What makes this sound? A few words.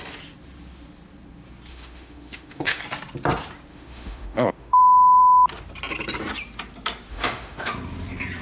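firewood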